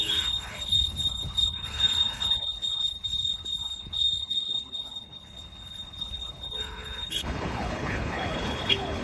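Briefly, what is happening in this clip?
Car horns toot repeatedly in stalled traffic, with voices.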